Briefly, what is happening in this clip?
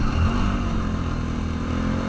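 Polaris Sportsman 550 ATV's single-cylinder engine running, its pitch rising and falling with the throttle.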